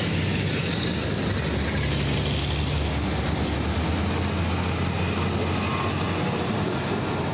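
Heavy fuel tanker truck's engine running as the truck drives past close by, a steady low drone under broad road and engine noise.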